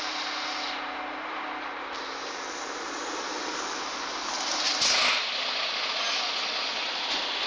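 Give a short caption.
Heavy lorry's diesel engine running steadily with a hum that drops out for a while mid-way.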